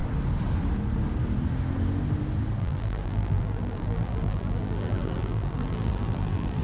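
Steady city street noise, mostly the low rumble of passing traffic.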